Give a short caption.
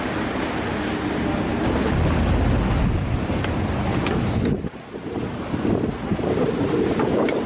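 Wind buffeting the microphone over the steady rumble of speedboat engines and water sloshing against the hulls, broken by two sudden shifts in the sound.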